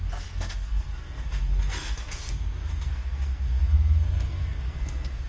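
A steady low rumble, with a few light clicks and a short scrape about two seconds in as the aluminium bottom case of a MacBook Pro is handled and lifted off.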